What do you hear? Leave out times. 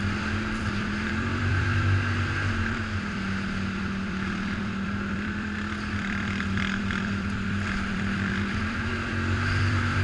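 ATV engine running while riding, its pitch rising and falling a little as the throttle opens and eases several times, over a steady rushing noise.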